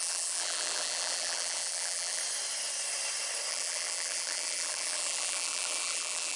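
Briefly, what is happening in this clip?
Mitre saw running and making an angled cut across a Tasmanian Oak board, heard as a steady hiss; the tone shifts abruptly a few times.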